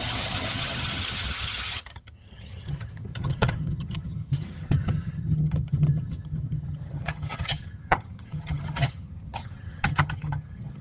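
A cordless brushless ratchet runs steadily, spinning a 10 mm nut off, and stops about one and a half seconds in. Scattered clicks and knocks follow as loose plastic trim and hardware are handled.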